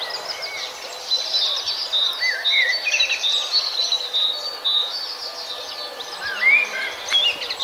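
A chorus of many small birds chirping and calling over one another, with quick rising and falling chirps.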